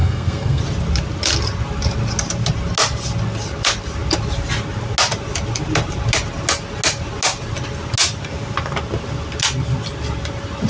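Plastic snap clips of an HP 240 G6 laptop's screen bezel clicking into place as it is pressed along its edges onto the display panel. There are a dozen or more sharp clicks at an uneven pace, some louder than others.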